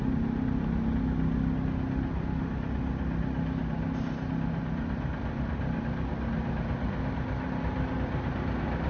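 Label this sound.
vehicle engine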